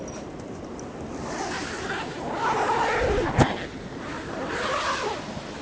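Zipper of a canvas tent's window panel being pulled open in two long rasping runs, with a sharp click about halfway through as the flap comes loose.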